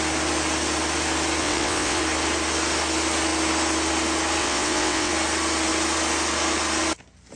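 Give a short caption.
Wood-Mizer LT50 band sawmill running, its engine and band blade sawing through a walnut log with a loud, steady noise.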